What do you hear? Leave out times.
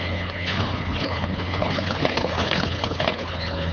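Grapple loader truck with its engine running and a steady whine from the loader, while the grapple crunches and clanks into a pile of debris.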